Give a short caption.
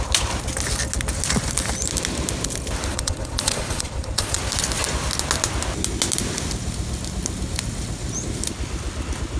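Scattered sharp clicks and taps of hands handling sticks and a large fish, with light rustling.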